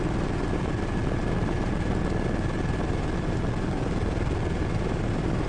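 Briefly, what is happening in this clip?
Helicopter cabin noise in level flight: the steady drone of the rotor and engine heard from inside, with a thin high whine over it.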